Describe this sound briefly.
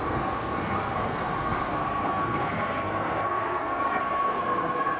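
Boeing 777-200's two Pratt & Whitney PW4074 turbofans at takeoff thrust: a continuous jet rush with several steady whining fan tones as the airliner rolls down the runway and lifts off.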